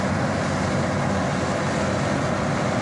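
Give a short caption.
Bizon Z056 combine harvester's SW 400 six-cylinder diesel engine running steadily under load as the combine cuts and threshes wheat, with the machinery's clatter mixed in. It grows a little louder as the combine comes closer.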